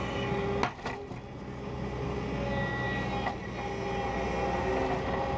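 New Holland 170S skid steer's diesel engine running steadily while plowing snow. There is a sharp clank about half a second in, after which the engine note briefly drops and then recovers, and a lighter knock a little past the middle.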